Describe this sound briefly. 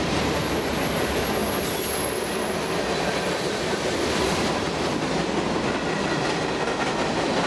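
Freight train cars rolling past close by.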